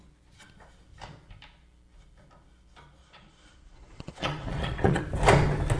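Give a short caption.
Tubing cutter on a copper pipe: faint metal clicks as it is lined up and snugged on.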